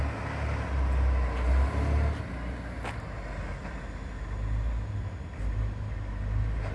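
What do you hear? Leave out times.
Mercedes-Benz Unimog 1250 truck's diesel engine pulling away.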